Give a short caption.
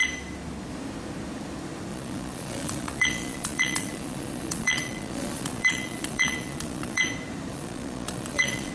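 Zimtop M700 dash cam's key-tone beeps: a short, high beep with a click each time one of its buttons is pressed.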